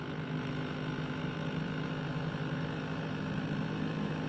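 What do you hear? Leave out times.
Asus X543UA laptop's CPU cooling fan running with a steady whir of several tones.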